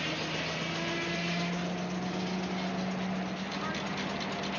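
New Huber steam traction engine running under belt load driving a sawmill: a steady low hum, and from about two seconds in a fast, even beat.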